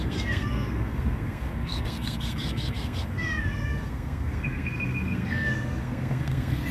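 Tabby-and-white stray cat meowing faintly, about five short, high meows that fall in pitch, one of them held steady. Two short runs of faint rapid ticking can be heard behind the meows.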